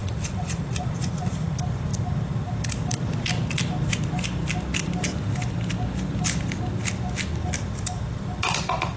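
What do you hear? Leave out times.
Small metal clicks and ticks from a hand tool working the rear-cover screws of an OS 46AXII two-stroke model engine.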